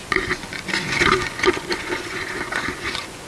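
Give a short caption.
Scattered light metallic clicks and taps of climbing gear, carabiners and harness slings, being handled.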